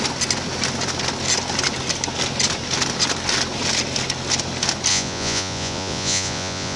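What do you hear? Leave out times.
The Cessna 172M's four-cylinder Lycoming engine and propeller, heard from inside the cabin, running at low taxi power as the plane rolls across grass: a steady low drone with a rapid irregular crackle over it.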